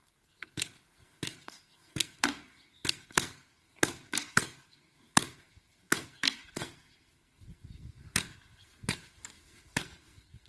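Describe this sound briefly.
Paintball markers firing during play: irregular sharp pops, some single and some in quick pairs.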